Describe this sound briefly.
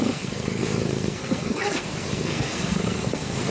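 A long-haired tabby cat purring faintly, close to the microphone.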